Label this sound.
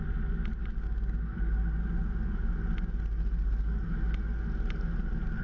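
motorcycle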